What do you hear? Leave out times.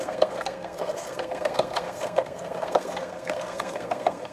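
Kenmore 158.1914 sewing machine running, stitching a shank button held in a clamp-type button holder: a steady motor hum with rapid needle clicks.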